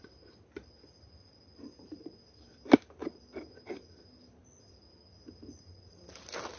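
An insect trilling on a high steady note with short breaks, over a few sharp knocks and taps, the loudest about two and a half seconds in. Near the end comes rustling and crunching in dry leaf litter, like footsteps.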